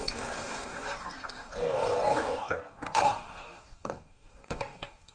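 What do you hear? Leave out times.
Bathroom tap running into the sink while a face is washed with splashed handfuls of water, with a few sharp splashes.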